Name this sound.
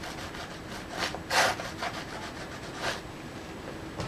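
palette knife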